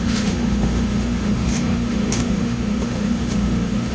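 A few light clicks as a small metal constricting nozzle is fitted onto a hot air rework station's handpiece, over a steady low hum.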